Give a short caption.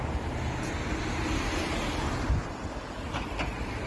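Road traffic: cars driving along a town street, a steady rush of tyres and engines with a low hum underneath.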